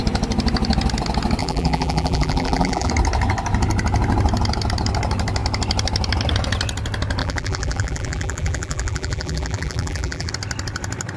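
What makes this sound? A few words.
engine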